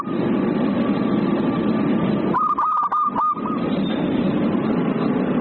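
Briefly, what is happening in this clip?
Zebra doves (perkutut) cooing.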